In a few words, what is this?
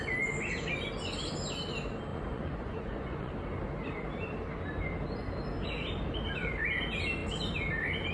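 bird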